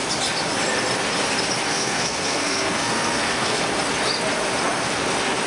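Automatic pita bread make-up line running: conveyor belts and their drive motor make a steady mechanical noise, with faint short high squeaks now and then.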